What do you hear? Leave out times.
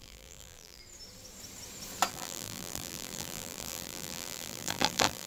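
A dal puri frying in oil on an iron tawa, with a steel spatula scraping and clinking on the pan in sharp, scattered taps.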